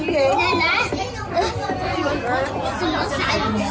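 Overlapping chatter of a crowd of visitors, with children's high voices among the adults.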